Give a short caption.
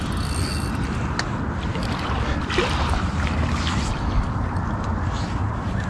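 Wind rumbling on the microphone while a spinning reel is wound in against a hooked estuary perch.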